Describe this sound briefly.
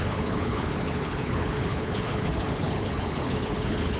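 Steady road-traffic rumble.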